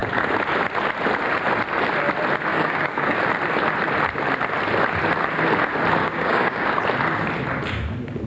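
Audience applauding: steady clapping of many hands that fades away about seven and a half seconds in.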